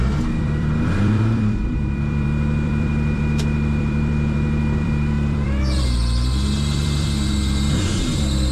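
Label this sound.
car engine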